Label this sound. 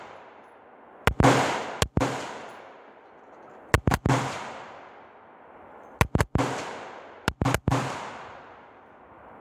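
rifle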